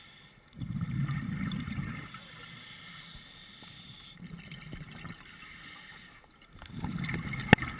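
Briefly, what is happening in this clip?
Scuba diver breathing through a regulator.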